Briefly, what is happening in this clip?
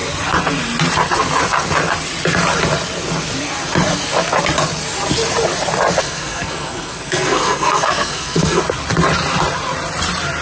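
Metal spoon stirring marinated chicken pieces in a metal pot on the hob, with sharp irregular clinks and scrapes of the spoon against the pot over a steady sizzle of the chicken cooking in its spiced oil.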